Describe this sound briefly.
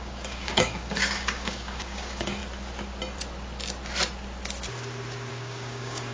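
A spreader scraping cream cheese across the crust of a toasted chocolate bagel.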